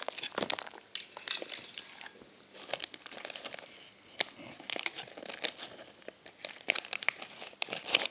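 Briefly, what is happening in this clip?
Rustling, crinkling and light clicking of model-railway scenery material being handled and gathered into a pot.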